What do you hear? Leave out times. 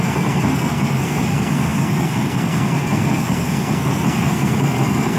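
Eicher 557 tractor's diesel engine running steadily as it drives a tractor-mounted harvester through the crop, the sound slowly growing louder as the machine comes closer.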